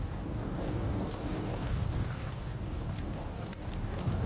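Boat motor running steadily at low speed, with scattered faint ticks.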